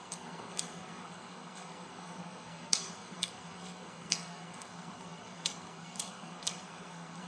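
Eating sounds: crisp fried fish torn apart by hand and chewed, giving scattered sharp crackles and small clicks at irregular intervals over a steady low hum.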